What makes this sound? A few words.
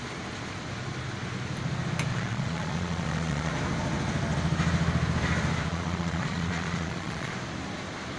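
vehicle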